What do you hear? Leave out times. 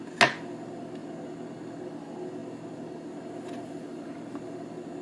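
Handling of a small metal IM Corona pipe lighter.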